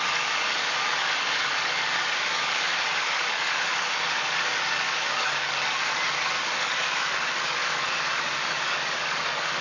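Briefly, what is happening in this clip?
Antique farm tractor engines running steadily at low speed as tractors pass in a line, with crowd chatter underneath.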